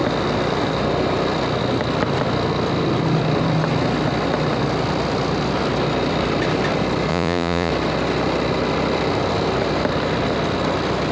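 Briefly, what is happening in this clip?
A vehicle's engine running and its road noise, heard from on board as it drives along steadily; the engine's low note drifts up and down a little now and then.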